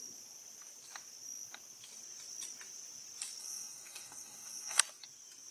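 Steady high-pitched insect chorus from the summer woods, with scattered light ticks and one sharper click about five seconds in.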